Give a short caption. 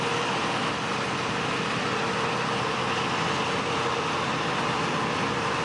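Combine harvester running while harvesting grain.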